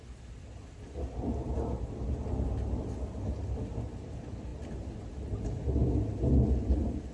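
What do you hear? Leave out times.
Thunder rumbling over steady rain.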